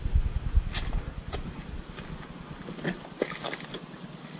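A few scattered footsteps on dry dirt and gravel, heard as separate short knocks.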